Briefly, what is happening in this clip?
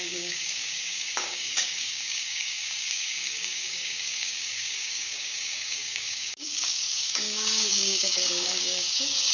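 Pork pieces sizzling in a dry wok with no oil added, their fat rendering out, while a spatula scrapes and knocks against the pan as they are stirred.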